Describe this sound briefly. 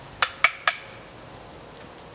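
Steady woodland ambience, an even hiss.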